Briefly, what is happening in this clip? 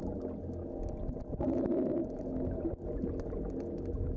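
Muffled underwater sound picked up by a snorkeler's camera.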